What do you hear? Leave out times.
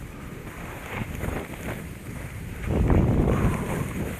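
Skis hissing and scraping through chopped-up snow, with wind buffeting the camera microphone.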